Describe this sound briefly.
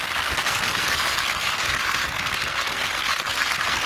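Steady rushing wind noise on the microphone of a motorcycle riding at about 80–90 km/h, with road and engine rumble underneath.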